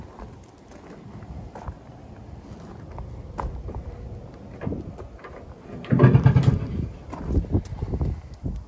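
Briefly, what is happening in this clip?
Footsteps on gravel and handling noise on a skid steer loader's body panels.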